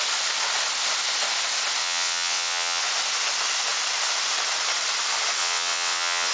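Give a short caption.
Waterfall pouring down a rock face and splashing onto the rocks at its foot: a steady rush of falling water that never lets up.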